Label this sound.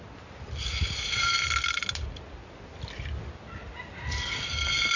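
rooster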